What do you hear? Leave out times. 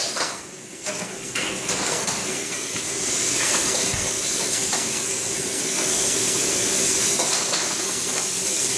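Commercial wok range at work: woks and metal ladles clanking and scraping over a steady rush of gas burners and kitchen exhaust with a low steady hum.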